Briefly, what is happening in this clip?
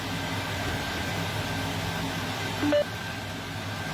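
Steady low appliance hum with a hiss in a small kitchen.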